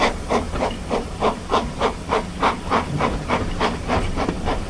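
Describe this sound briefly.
Steam locomotive's exhaust beats heard from the carriages behind it, coming steadily quicker and a little louder as the engine works the train up to speed, over a steady low rumble of the train running.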